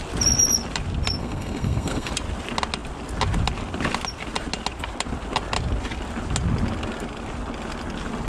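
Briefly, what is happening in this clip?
Mountain bike riding fast down a forest singletrack: knobby tyres rolling over dirt, roots and stones with a continuous low rumble, and the bike rattling in many short sharp clicks as it goes over the bumps.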